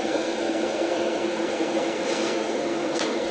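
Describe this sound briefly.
Steady hum and rush of an electric fan running.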